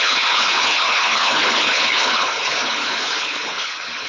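Hot water poured into a pan of oil-fried, spice-coated cauliflower and potatoes, hissing and sizzling loudly on contact with the hot masala. The sizzle holds for about two seconds, then dies steadily away as the water settles in the pan.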